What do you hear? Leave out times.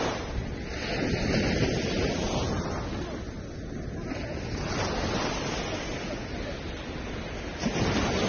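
Small ocean waves breaking and washing up a sandy beach.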